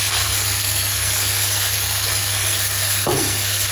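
Diced chicken breast frying gently in a wok on a gas hob: a steady faint hiss over a low hum, with one short sound about three seconds in.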